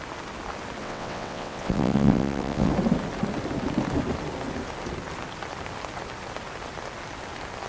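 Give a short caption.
Steady rain falling on an umbrella canopy.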